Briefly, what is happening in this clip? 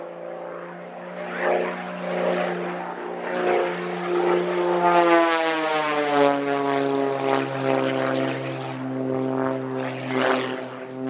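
Pitts S-1-11B aerobatic biplane's six-cylinder Lycoming piston engine and propeller during a flying display. The engine note rises and falls again and again as the aircraft climbs, dives and rolls. It flares briefly harsh at several points.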